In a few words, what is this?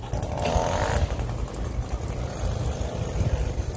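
wind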